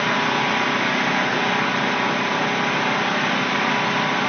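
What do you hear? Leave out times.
Steady mechanical drone of building machinery, an even whir with faint humming tones that does not rise or fall. It is the night-time noise the person filming blames on the neighbouring Brookfield Properties office complex.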